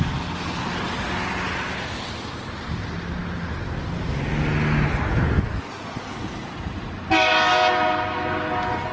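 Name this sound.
train horn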